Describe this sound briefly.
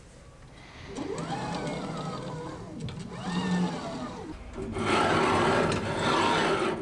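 Laser cutter motion axes, the gantry and laser head, pushed back and forth by hand along their rails. Each push gives a mechanical whir whose pitch rises and falls.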